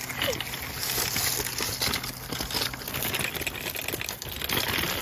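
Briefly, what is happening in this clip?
Folding camping wagon rolling over a rough concrete path.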